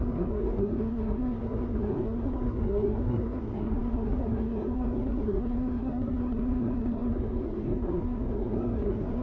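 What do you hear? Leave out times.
Aprilia RSV4 RF's V4 engine through an SC-Project CRT exhaust, cruising at a steady pitch under wind noise on the microphone. A few times the engine note briefly dips and resettles at a slightly different pitch.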